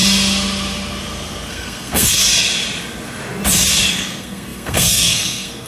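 Steam-train hiss effect: loud bursts of hissing that start suddenly and die away, three times about a second and a half apart.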